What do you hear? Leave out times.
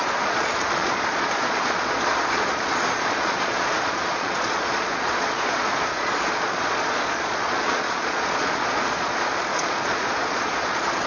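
Steady rain falling on a garage roof, a dense, even patter of drops.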